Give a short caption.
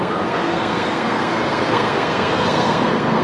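Jet engine noise from a Boeing 777-200's two turbofan engines as the airliner lines up and starts its takeoff roll.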